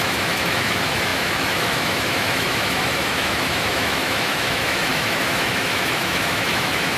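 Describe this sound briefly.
Heavy rain pouring steadily onto a flooded paved yard, a dense even hiss of drops hitting standing water.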